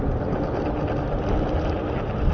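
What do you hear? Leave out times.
Mototec 600W electric skateboard's motor whining as it rides, its pitch slowly rising and falling with speed, over a steady rumble of the airless rubber wheels on asphalt.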